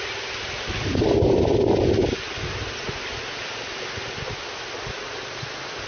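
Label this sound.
ambience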